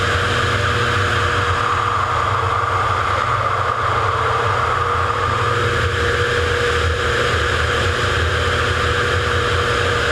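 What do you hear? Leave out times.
Steady drone of a single-engine propeller aerobatic plane in flight, engine and propeller heard from outside on the wing with a strong rush of air.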